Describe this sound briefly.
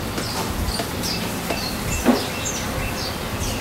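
Eurasian tree sparrows chirping: many short, high chirps scattered throughout, with a couple of soft taps.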